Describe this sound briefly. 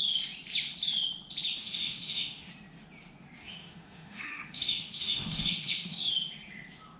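Several forest birds calling and singing at once. Quick runs of high repeated notes overlap with lower slurred whistles, and a Dark-necked Tailorbird's call is among them.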